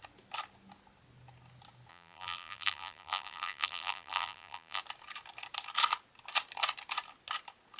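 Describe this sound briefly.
A 2x2x2 Rubik's Cube (pocket cube) being turned fast by hand: rapid runs of plastic clicks and clacks as the layers are twisted. Short pauses come between runs.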